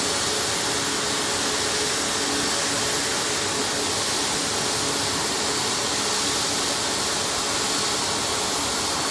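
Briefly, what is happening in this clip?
CFM LEAP-1B turbofan on a Boeing 737 MAX 8 running steadily after start: an even rushing jet noise with a faint steady high whine, unchanging in level.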